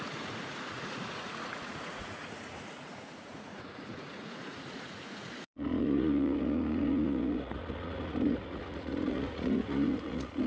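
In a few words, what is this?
dirt bike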